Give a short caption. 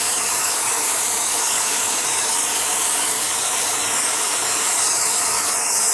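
Hair dryer running steadily on a loud, even rush of air, blowing onto a graphics card to soften hardened thermal paste so it can be wiped off.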